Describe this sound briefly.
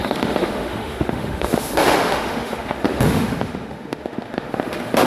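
Many firecrackers going off: a dense, irregular scatter of sharp bangs and pops.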